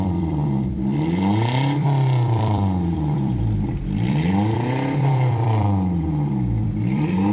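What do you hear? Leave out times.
Toyota Avanza's exhaust through a newly fitted aftermarket resonator and Spoon Sport muffler, with a deep, bassy note. The engine idles steadily.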